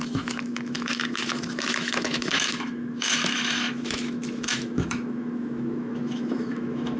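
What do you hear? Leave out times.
Foil pouch crinkling and rustling as it is opened and a small lithium-ion button-cell battery is tipped out onto a wooden tabletop.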